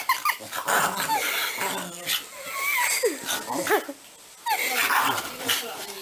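A Staffordshire bull terrier yipping and whining: a quick run of short high yips at the start, then scattered whines and yaps.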